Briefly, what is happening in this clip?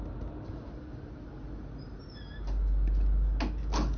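Mercedes-Benz OC500LE bus on the move.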